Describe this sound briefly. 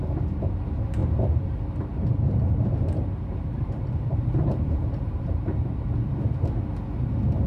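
Bombardier AGC (B82500-series) railcar running at speed, heard from inside the passenger cabin: a steady low rumble of wheels on rail with scattered light clicks.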